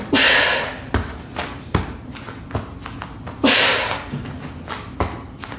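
A woman breathing out hard twice with effort, about half a second in and again about three and a half seconds in, while doing plank up-downs. Between the breaths come soft thumps of her hands and forearms landing on an exercise mat.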